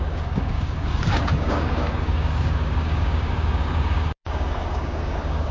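Semi-truck diesel engine idling with a steady low rumble, with a few light knocks and rustles as a person climbs up into the cab. The sound drops out for an instant about four seconds in.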